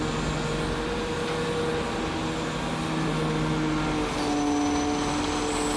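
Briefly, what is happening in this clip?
Pontoon excavator's engine and hydraulics running steadily while the boom swings and the grab bucket works. The hum steps in pitch and level several times as the load changes.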